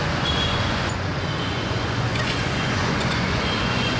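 Steady, loud road traffic noise of a busy street.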